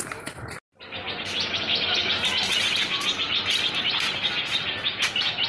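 Forest ambience: a dense, steady chorus of high-pitched chirping from birds and insects, cut off briefly about a second in and again near the end.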